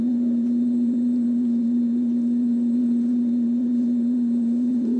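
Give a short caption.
Steady electrical hum, one unbroken low tone.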